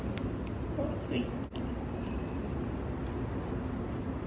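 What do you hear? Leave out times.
A foil-lined bagel wrapper crinkling with scattered light clicks as the bagel is handled and torn, over a steady low rumble.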